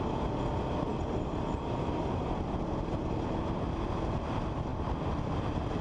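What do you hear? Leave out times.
Honda CBR sport motorcycle's engine running at a steady cruise, its note drifting slowly up and down in pitch, under a steady rush of wind noise on the camera's microphone.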